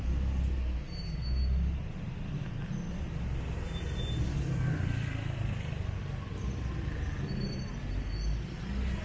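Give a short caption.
Street traffic: a steady rumble of passing cars and other road vehicles, swelling and easing as they go by.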